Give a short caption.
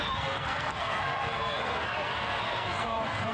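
Sports-hall din of volleyball play in a large hall: many overlapping voices and calls from players and spectators, short high sneaker squeaks on the court, and the thuds of the ball being hit and bounced.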